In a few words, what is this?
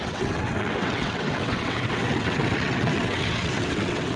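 sled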